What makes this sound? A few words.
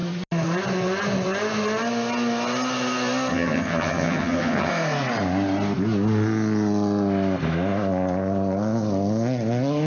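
rally car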